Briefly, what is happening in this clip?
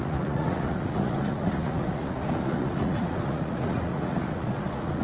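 A long rake of freight hopper wagons rolling steadily past, the wheels clattering over the rail joints in a continuous rumble.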